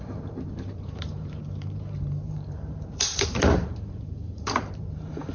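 Handling noise from plastic air-line tubing and fittings being worked into an air-suspension control panel: a few sharp clicks and knocks, the loudest pair a little past halfway, over a low steady hum.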